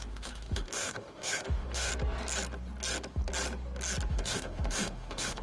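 Hand ratchet clicking in repeated back-and-forth strokes, about two a second, as a bolt is tightened.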